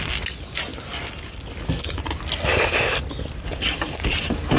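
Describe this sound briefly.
Close-miked eating sounds: people chewing and working rice and curry by hand, with many short scattered clicks and a few brief louder hissy bursts.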